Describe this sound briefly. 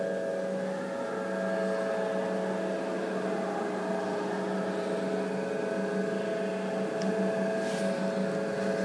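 Steady multi-toned hum from a kinetic installation's AC motors spinning a long elastic cord between steel cylinders.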